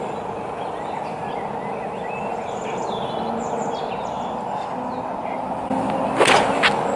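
Golf club striking a teed ball on a tee shot: one sharp crack of impact near the end, followed a moment later by a fainter click, over a faint steady outdoor hiss.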